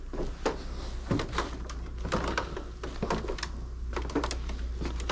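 Footsteps on a hardwood floor, a sharp knock about twice a second, over a steady low hum.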